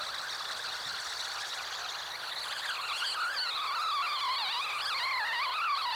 Washington Park, South Doctor Martin Luther King Junior Drive, Chicago, IL, USA - Washington Park with Gendyn Plus Geese
recorded 11/05/2012 with Nick Collins' iGendyn iphone app